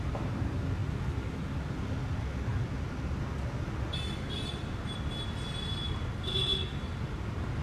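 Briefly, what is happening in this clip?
Road traffic.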